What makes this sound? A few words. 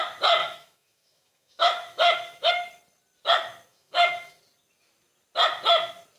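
dog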